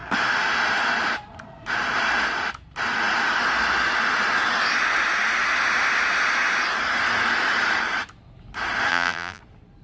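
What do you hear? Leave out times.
Radio speaker hissing with static, cutting in and out in short bursts.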